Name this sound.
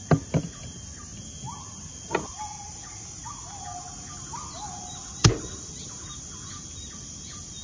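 mortar and pestle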